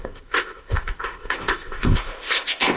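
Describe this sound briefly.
Handling noises from working inside a ceiling bathroom fan housing: irregular clicks, taps and rubbing of plastic and metal as the light fixture's cord is plugged into the housing's receptacle.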